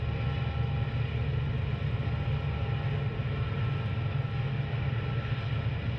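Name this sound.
drone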